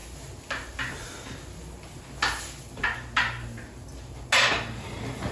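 Household knocks and kitchen clatter, like pans and cupboards: scattered small clicks, one sharp knock a little over halfway through, and a louder rustling noise near the end, over a low steady hum.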